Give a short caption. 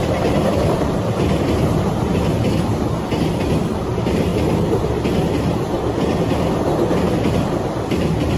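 Container freight train passing at speed over a steel girder bridge: a steady heavy rumble, with the wheels clacking over rail joints in an even rhythm.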